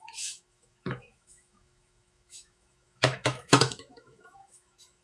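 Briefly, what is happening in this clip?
Short, sharp knocks and clinks of kitchen containers and utensils being handled and set down on a tabletop.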